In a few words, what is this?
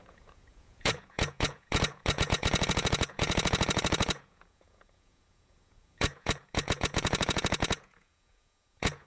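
paintball marker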